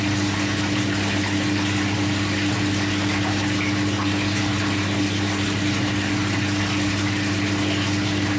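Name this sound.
washing machine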